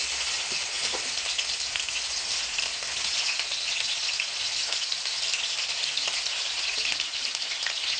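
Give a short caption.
Masala-coated cauliflower florets shallow-frying in hot oil in a kadai: a steady sizzle with fine crackling.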